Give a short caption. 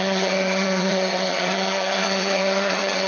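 Electric random orbital sander running steadily on a fibreglass boat hull, sanding cured blister filler flush. It makes an even motor hum under a hiss of abrasive on the hull.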